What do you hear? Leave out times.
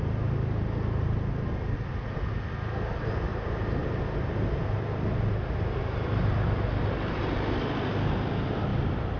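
Steady engine drone and road noise from a vehicle driving along a town street, with passing traffic swelling briefly a few times.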